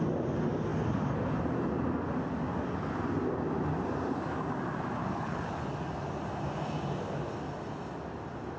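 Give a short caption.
Boeing 737 jet engines running as the airliner taxis and lines up on the runway: a steady loud rumble and hiss.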